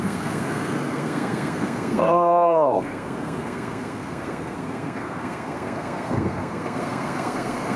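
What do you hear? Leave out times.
Ocean surf breaking and washing, with wind buffeting the microphone; the sound shifts abruptly a few times where the footage is cut.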